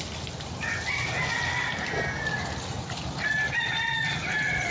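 A rooster crowing twice, each crow drawn out for about a second and a half, the second one starting about three and a half seconds in.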